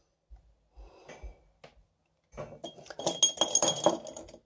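Light metallic clinking and clatter: a few faint taps at first, then from about halfway a busier run of clinks with a brief high ringing tone.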